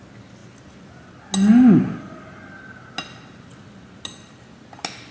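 Metal spoon clinking against a glass bowl during eating: single light clinks about one and a half, three, four and five seconds in. About one and a half seconds in comes a short hummed murmur from the person eating, its pitch rising then falling, which is the loudest sound.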